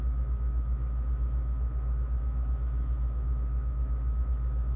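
Steady low background hum with a thin constant high tone above it and a faint hiss, unchanging throughout; no handling sounds.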